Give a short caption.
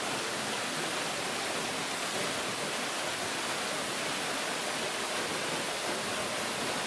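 A waterfall's falling water, making a loud, steady rush that does not change.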